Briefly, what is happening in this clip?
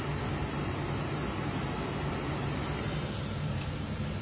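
Steady engine and road noise heard inside a vehicle's cab, a continuous low hum.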